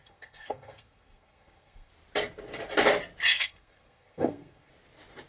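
Metal hand tools clinking and knocking: a few scattered strikes, then a busier cluster of clanks about two seconds in and one more knock a second later.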